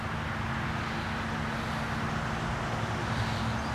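Steady background hum: a constant low tone under an even wash of noise, with no distinct event.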